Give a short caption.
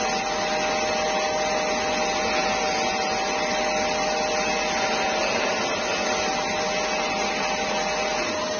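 Parkside PBTS 370 B2 belt and disc sander running steadily on its 370 W induction motor while a strip of wood is held against the moving sanding belt.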